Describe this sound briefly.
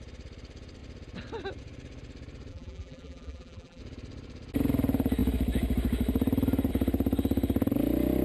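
Dual-sport motorcycle engine heard from the rider's helmet while riding a rough dirt trail.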